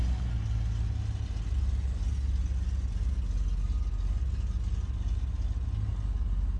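A vehicle engine running at a steady idle, a low, even rumble with no revving.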